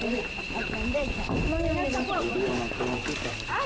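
Several people's voices talking over one another, no single speaker clear, over a steady high-pitched whine.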